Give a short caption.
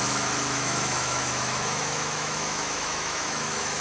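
Propane-powered Phoenix Titan floor burnisher running steadily under load, its small engine's hum mixed with a constant high whine from the spinning pad.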